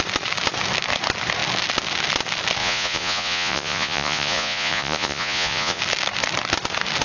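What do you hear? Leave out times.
Fireworks crackling without pause: a dense, steady stream of small rapid pops and crackles from crackling-spark effects, with no single big bang standing out.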